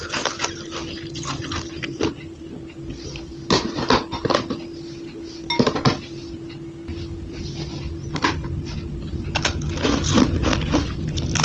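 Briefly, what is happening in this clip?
Close-up crunching bites and chewing of a block of compressed shaved ice, a dense run of irregular crisp crunches.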